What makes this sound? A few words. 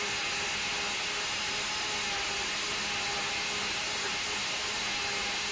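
blender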